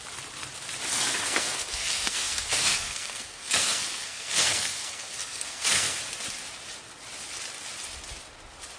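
Tall grass and leafy stems rustling in repeated swishing surges, about one a second, as a person pushes through the vegetation and pulls at the plants by hand; the rustling fades toward the end.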